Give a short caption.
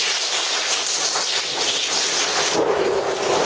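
Heavy rain pouring steadily, with low rolls of thunder rumbling through it several times.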